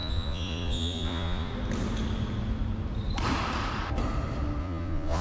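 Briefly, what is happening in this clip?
Badminton doubles rally.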